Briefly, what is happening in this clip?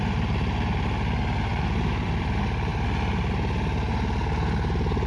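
A BCS three-wheel reaper binder's Greaves 10 HP engine running steadily under load as the machine cuts and binds standing wheat.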